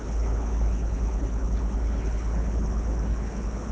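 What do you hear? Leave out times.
Steady high-pitched chirring of insects, with a low rumble on the microphone and a few light knocks.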